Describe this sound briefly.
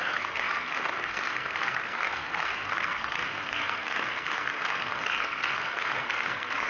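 Concert audience applauding, a long, steady round of clapping.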